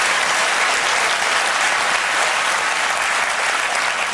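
Studio audience applauding steadily after a stand-up punchline, easing off slightly near the end.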